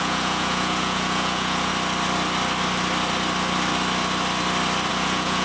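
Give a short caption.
An engine running steadily at a constant speed.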